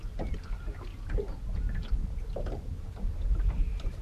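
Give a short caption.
Wind buffeting the microphone as a steady low rumble, with irregular small knocks and slaps of water against a small boat's hull, and a faint steady hum underneath.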